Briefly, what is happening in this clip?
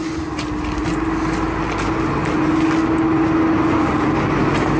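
Diesel tractor engine idling with a steady hum, growing steadily louder.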